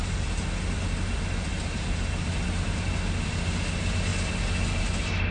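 Bus in motion heard from inside the cabin: a steady low engine hum with road and rumble noise.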